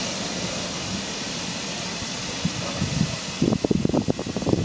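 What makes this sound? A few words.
steam locomotive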